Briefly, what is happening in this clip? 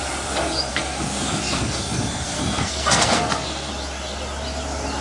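Caterpillar 320 hydraulic excavator's diesel engine running steadily under digging work.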